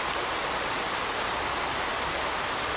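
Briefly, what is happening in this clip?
River water flowing over a stony bed, a steady even hiss.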